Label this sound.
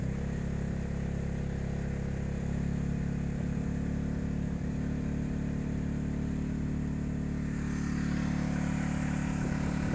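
fire pump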